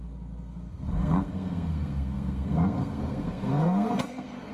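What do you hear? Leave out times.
Audi TT RS's turbocharged five-cylinder, stage 2 tuned with a modified exhaust, being revved again and again, its note rising and falling with each blip. Sharp crackles and pops from the exhaust come through the revs.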